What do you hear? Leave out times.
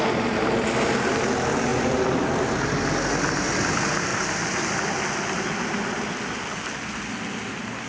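Twin-engine jet airliner climbing out after takeoff and passing overhead.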